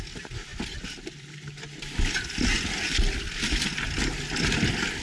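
Mountain bike rolling slowly over a rough, technical trail: tyre and frame rattle with scattered sharp knocks, quieter for a moment about half a second in, with the loudest knocks past the middle.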